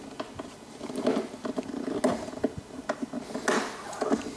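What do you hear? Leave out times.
Irregular small clicks and taps of a screwdriver and fingers working a rubber grommet into a drilled hole in a plastic motorcycle saddlebag, with wiring knocking against the plastic.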